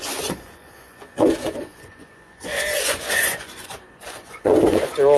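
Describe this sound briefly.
Styrofoam packing blocks and the cardboard box being handled during unpacking.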